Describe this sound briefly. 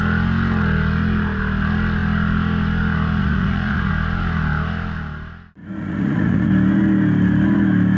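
Can-Am ATV engine droning steadily as it pushes through deep water.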